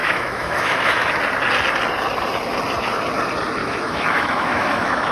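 Aerosol can of GE minimal-expanding window and door foam spraying through its straw nozzle to fill the gap around a door jamb: a loud hiss that swells and eases several times, then stops abruptly near the end.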